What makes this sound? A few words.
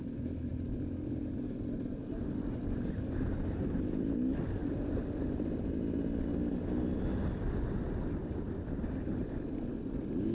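motorcycle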